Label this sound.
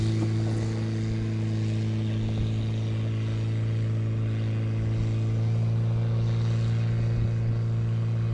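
fire pump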